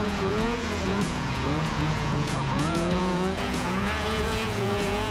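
Dirt-converted snowmobile engine revving hard as the sled is ridden up a dirt track, its pitch rising and falling again and again with the throttle.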